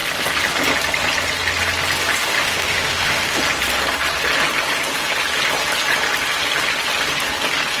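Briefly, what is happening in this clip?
Fish fillets frying in hot vegetable oil in a cast-iron skillet.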